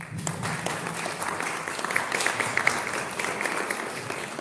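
Audience applauding, many hands clapping together, the clapping easing off a little near the end.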